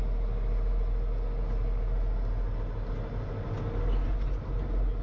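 Farm tractor engine running steadily under load, heard from inside the cab as a constant low drone with a steady whine in it.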